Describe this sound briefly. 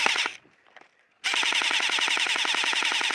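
Airsoft rifle firing full-auto in several rapid bursts.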